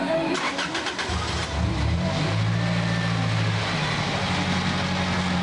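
Toyota Celica's four-cylinder engine is cranked by the starter for about a second and catches. It flares up in revs briefly, then settles to a steady idle. The engine is being restarted to diagnose a cylinder 4 ignition misfire (code P0354).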